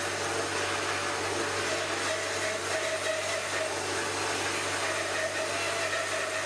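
Bandsaw running steadily as a green aspen log is fed through its blade. The sound fades out at the very end.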